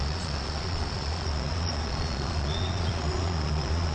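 Insects trilling in a steady, high-pitched outdoor chorus, over a low rumble.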